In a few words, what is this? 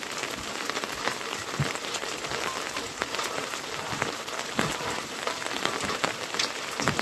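rain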